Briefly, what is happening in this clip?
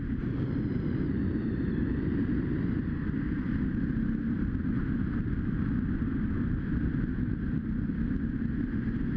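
Off-road motorcycle engine running steadily while riding along a dirt trail, heard from the rider's helmet camera as a heavy low rumble.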